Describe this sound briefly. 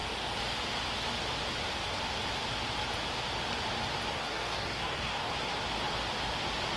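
Steady rain falling on a wet paved driveway and lawn, an even hiss with no change in strength.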